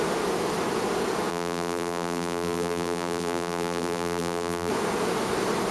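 A mass of honey bees buzzing close around a hive entrance: a dense, steady hum.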